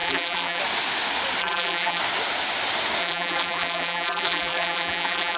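Steady rushing hiss of running water, even and unbroken.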